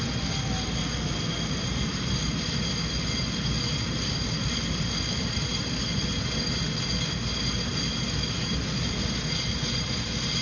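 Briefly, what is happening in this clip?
Sonofresco fluid bed coffee roaster running steadily, its blower pushing hot air through the churning beans with a constant rumble and a high whine.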